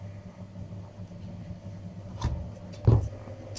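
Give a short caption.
Clear plastic deli tubs and their lids being stacked, set down in a bathtub and snapped shut.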